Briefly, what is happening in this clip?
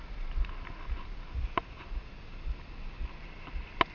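Bike-mounted camera on a mountain bike rolling along a paved road: steady low wind rumble on the microphone.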